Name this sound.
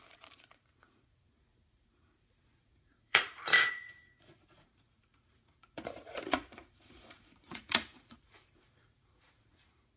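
food processor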